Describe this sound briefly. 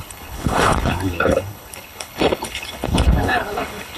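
Bowls and chopsticks clinking against a metal serving tray as dishes are set out.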